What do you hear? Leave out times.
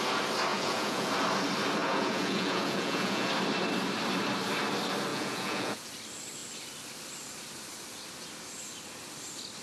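Loud vehicle noise in two cut segments.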